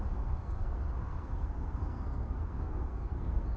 two trees, piramida - creaking-mic on pine tree
creaking while ear (mic) was touching pine trunk